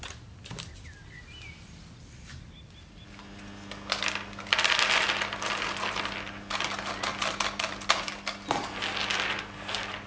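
Whole almonds poured out of a plastic tub onto a black metal baking tray: a dense rattle of nuts hitting metal starting about three and a half seconds in. It is followed by scattered clicks and shuffling as a hand spreads them across the tray.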